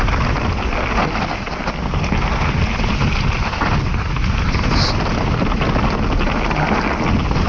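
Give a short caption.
Wind buffeting an action camera's microphone while riding a Trek Remedy 7 mountain bike down a trail. A steady rushing noise with heavy low rumble runs over the tyres rolling on dirt, with a few faint knocks from the bike.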